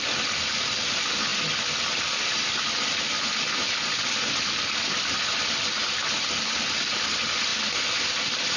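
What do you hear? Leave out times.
A whole tilapia deep-frying in hot oil: a steady crackling sizzle.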